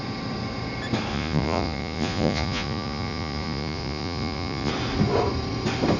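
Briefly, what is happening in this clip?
Haas HL-2 CNC lathe running with a steady hum and a high whine while its X-axis cross slide and tool turret are jogged along the ways.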